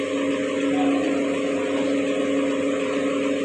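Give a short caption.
A steady machine hum with a few constant tones over a low hiss, unchanging throughout.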